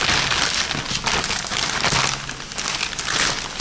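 Black plastic mailing bag crinkling and rustling in short irregular rustles as it is handled and opened.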